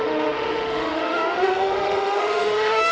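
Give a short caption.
Several Formula One cars' 2.4-litre V8 engines running at high revs, their pitches climbing together as the cars accelerate.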